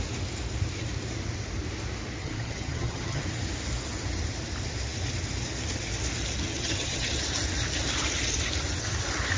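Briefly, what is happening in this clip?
Water spraying from an expandable garden hose onto floor tiles: a steady hiss like rain.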